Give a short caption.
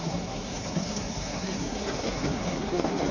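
Hornby OO gauge Stanier Class 4P 2-6-4T model tank locomotive running on the track.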